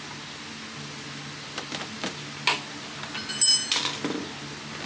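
Scattered clicks and taps of metal parts and hand tools during work on a scooter's front wheel and brake. A brief metallic ring comes about three and a half seconds in and ends in a louder click, over a steady low hum.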